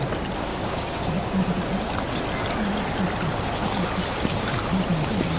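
Steady distant traffic noise, with the muffled, low burble of a talk radio voice underneath and a few faint high bird chirps.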